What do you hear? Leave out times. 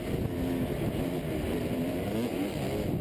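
Suzuki RM250 two-stroke single-cylinder motocross engine heard onboard under hard riding, its pitch rising and falling over and over as the throttle is opened and closed and the gears change.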